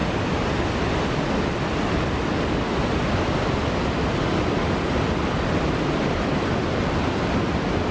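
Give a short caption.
Tall waterfall, Osprey Falls, plunging into its pool: a loud, steady rush of falling water.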